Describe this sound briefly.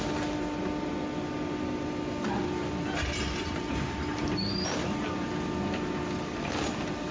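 Steady hum of a garbage truck's engine and hydraulics, with cardboard boxes sliding and knocking against the metal walls of a container in half a dozen separate knocks.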